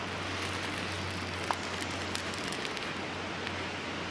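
Steady rush of a fast-flowing river, with a few sharp crackles and clicks over it from the wood fire and the hot sandwich maker being handled and opened.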